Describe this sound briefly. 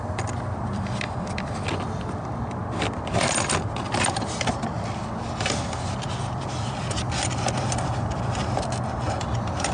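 Scattered sharp clicks, knocks and rattles of a plastic air-filter housing and its filter element being handled and worked loose.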